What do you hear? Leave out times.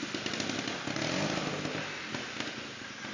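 Two-stroke Sherco ST 300 trial motorcycle engine revving up and down in quick throttle blips.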